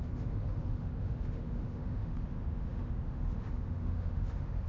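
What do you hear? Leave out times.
Steady low background rumble of outdoor ambience with a few faint ticks.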